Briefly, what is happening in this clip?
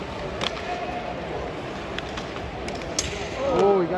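Ice hockey heard from rinkside seats: the steady murmur of an arena crowd, broken by frequent sharp clacks of sticks on the puck and the puck hitting the boards. Scattered fan voices rise here and there.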